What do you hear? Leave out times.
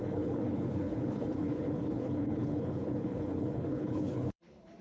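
An electric hot-water dispenser running as it fills a mug: a loud, steady machine hum over a rush of water.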